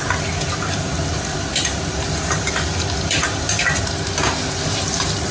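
Chopped onion sizzling in hot oil with cumin, mustard seeds and curry leaves in a nonstick kadai. Scattered clicks and scrapes come in as a slotted spatula stirs the onion through the oil in the second half.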